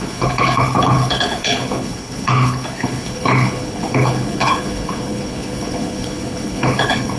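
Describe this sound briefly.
Alligator-clip leads being fastened onto copper plates standing in a glass beaker of water: scattered small clicks and clinks of metal on metal and glass, some in quick clusters.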